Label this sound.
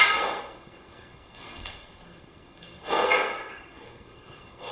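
kettlebell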